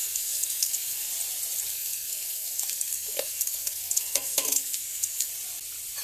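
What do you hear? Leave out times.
Minced garlic sizzling in hot cooking oil in a metal pot.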